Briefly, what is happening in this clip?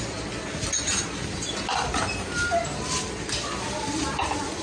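Ceramic bowls and utensils clinking as a vendor puts toppings into soup bowls.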